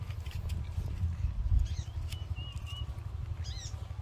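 Low, uneven wind rumble on the microphone, with a few thin, high whistled calls in the second half and a short chirp just before the end.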